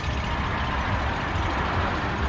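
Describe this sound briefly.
Engine of a new Bobcat ProCat 6000 zero-turn mower running steadily as the mower drives across pavement.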